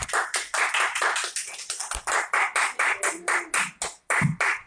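Small audience clapping in even applause, about four claps a second, stopping near the end.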